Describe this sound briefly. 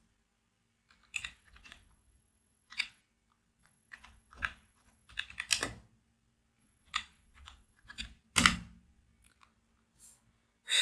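Irregular clicks and taps of computer keys, some in quick runs and some single.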